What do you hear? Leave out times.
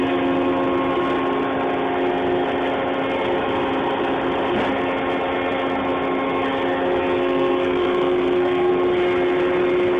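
Atlas Copco Boltec rock-bolting rig running with a loud, steady droning hum made of several held tones.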